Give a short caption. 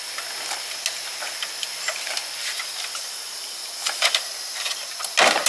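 Scattered sharp knocks and clacks of bamboo poles and strips being handled.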